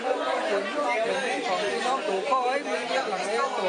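Voices of several people talking at once.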